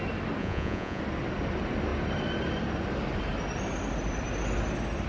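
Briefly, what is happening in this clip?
Steady rumble and rush of a train in motion.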